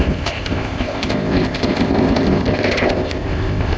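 Mountain bike descending a dirt slope: steady tyre and rolling noise with scattered rattling clicks from the bike, a cluster of them about three seconds in.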